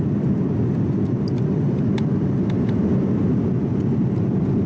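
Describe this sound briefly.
Steady cabin noise of a Boeing 787-10 in flight, the constant low rush of airflow and engines heard from an economy seat, with a few faint clicks.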